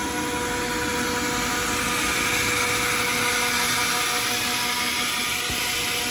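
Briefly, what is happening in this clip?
Deburring machine running, its motors giving a steady whine of several tones, while it removes slag from laser-cut metal parts with a hissing scrape that swells and fades.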